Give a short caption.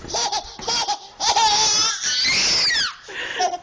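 A baby laughing hard in repeated bursts of giggles.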